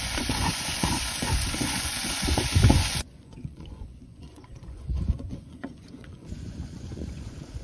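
Vegetables sizzling in a pot while a wooden spatula stirs them, a loud even hiss that cuts off abruptly about three seconds in. After that, much quieter stirring in the pot with low knocks and rumble.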